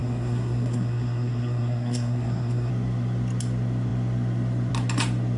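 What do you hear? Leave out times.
Small scissors snipping loose threads on a sewn pocket.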